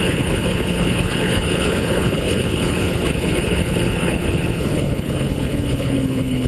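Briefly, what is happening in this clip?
Ski-Doo Citation SS snowmobile's Rotax two-stroke twin running under way.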